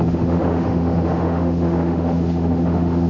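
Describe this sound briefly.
Small outboard motor pushing an inflatable boat, running at a steady, unchanging speed.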